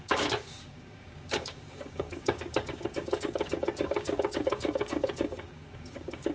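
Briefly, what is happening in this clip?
A carrot being slid back and forth over the blade of a box mandoline slicer.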